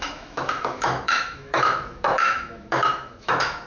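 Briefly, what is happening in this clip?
Table tennis rally.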